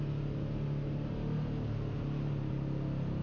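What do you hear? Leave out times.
Kawasaki KRX 1000 side-by-side's parallel-twin engine running under steady throttle, with a low rumble beneath.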